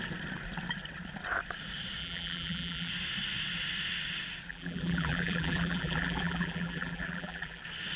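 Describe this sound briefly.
Scuba diver breathing through an open-circuit regulator underwater.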